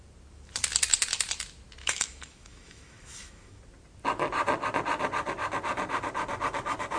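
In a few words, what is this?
highlighter pen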